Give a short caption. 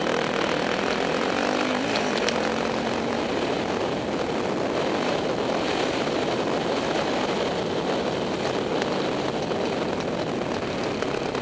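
Motocross dirt bike engine running on the move, heard through an onboard camera, its pitch rising and falling with the throttle under a heavy, steady rush of wind noise.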